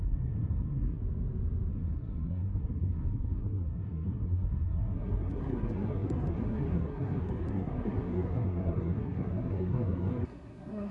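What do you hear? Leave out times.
Steady low rumble of a vehicle driving, heard from inside the vehicle.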